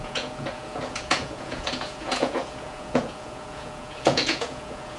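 Handling noise from a telescope: a scatter of clicks, knocks and short scrapes as the clamp knobs are loosened and the 8-inch astrograph tube is shifted forward on its side-by-side saddle to balance it.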